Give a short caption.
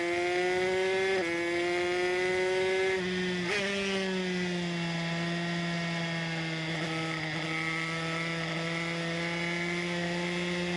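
Aprilia RS125's two-stroke single-cylinder engine, fitted with an HTM Racing 144cc kit, revving hard under full throttle.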